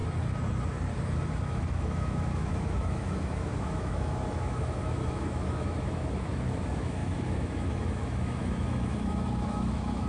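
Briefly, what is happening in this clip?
Heavy diesel engines and a snowblower running steadily: a wheel loader with a front-mounted snowblower throws snow through its chute into a dump trailer, with the tractor truck alongside.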